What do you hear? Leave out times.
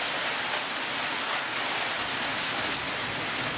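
Heavy shower of hail mixed with rain falling: a steady, even hiss with no let-up.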